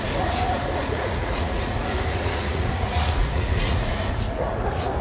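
Two coupled X72500 diesel multiple units running, with a steady low engine rumble and a faint mechanical hum, and a few sharp clicks toward the end.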